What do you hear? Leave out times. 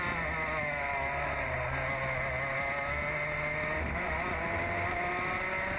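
Racing kart engine heard from on board at racing speed, its pitch dropping off into each corner and climbing back up on the exits, over and over through the lap.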